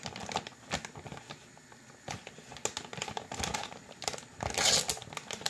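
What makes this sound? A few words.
plastic packaging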